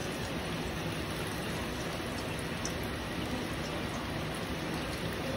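Chicken wings deep-frying in a pot of hot oil: a steady sizzle with a few faint pops.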